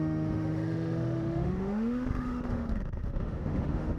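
Polaris SKS 700 snowmobile's two-stroke twin engine running along a trail, its pitch rising about one and a half seconds in as the throttle opens and falling back about a second later.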